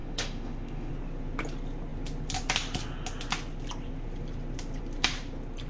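Scattered light clicks and taps from a plastic lemon-juice squeeze bottle being tipped and shaken over a pot as the juice is poured in. The clicks cluster about two and a half seconds in, and the loudest comes about five seconds in, over a steady low hum.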